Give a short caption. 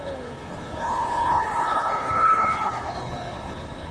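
A Siamese-type cat and a ginger cat yowling at each other in a standoff: long, wavering caterwauls that slide up and down in pitch.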